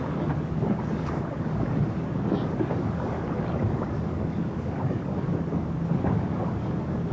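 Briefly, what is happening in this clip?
Steady rumbling rush of wind buffeting the microphone and water, with a low drone underneath, heard from a boat at water level.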